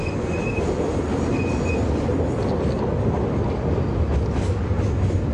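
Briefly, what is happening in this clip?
Freight wagons of a long container train rolling past on a curve: a steady rumble of steel wheels on rail with repeated clicks over rail joints.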